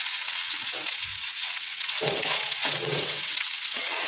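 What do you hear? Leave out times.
Sliced green chillies frying in hot oil in a pan, sizzling steadily, while a metal spatula stirs and scrapes them.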